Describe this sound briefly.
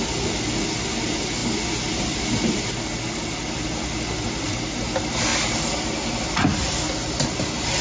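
A utensil stirring and scraping in a pan on the stove, with a run of short clicks and knocks against the pan, over a steady hiss.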